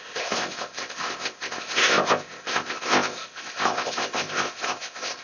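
Foil-faced insulation sheet crinkling and rustling as it is fed down between wooden boards and a fiberglass hull, in irregular crackles with a few louder bursts in the middle.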